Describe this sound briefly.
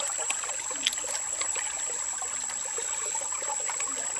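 Shallow forest stream trickling steadily over stones, with scattered sharp clicks and crackles of cooked shrimp shells being peeled and chewed, and a steady high-pitched whine.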